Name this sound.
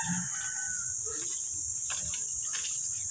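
animal call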